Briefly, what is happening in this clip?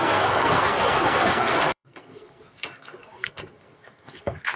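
Wet honeycomb being crushed by hand in a plastic bucket: a loud, dense, sticky crackling.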